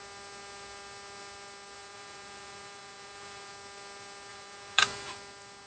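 Steady electrical hum with a thin higher tone above it. A sharp, brief click about four and a half seconds in and a much fainter one about a second later.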